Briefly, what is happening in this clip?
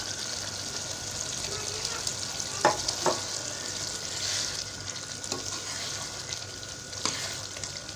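Chicken and potato curry sizzling in a nonstick wok as a spoon stirs it.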